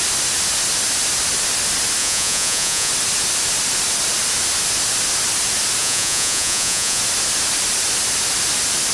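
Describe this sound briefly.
KSLV-II (Nuri) third-stage 7-tonne-class liquid-propellant rocket engine firing: a loud, steady rush of exhaust noise, heavy in the hiss.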